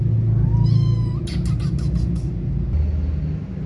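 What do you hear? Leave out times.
Kitten meowing repeatedly in high-pitched mews, some rising and some short and falling.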